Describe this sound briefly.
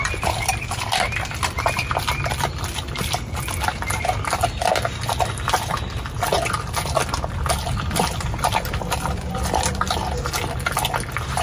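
Pit bull chewing a raw whole chicken, crunching the bones: irregular wet crunches and snaps.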